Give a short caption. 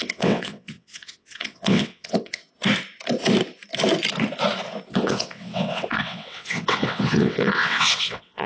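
Electrical tape on a snowmobile wiring harness being cut and picked apart with a small hand tool: irregular clicks and snips, with wires and plastic connectors rustling and tapping.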